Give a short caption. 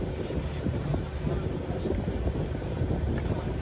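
Wind buffeting the microphone over choppy sea water, with a faint steady hum of a boat motor underneath.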